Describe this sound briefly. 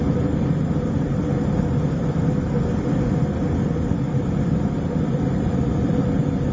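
Steady cabin noise of a jet airliner in flight: a constant low rush of engines and airflow, with a faint steady hum running through it.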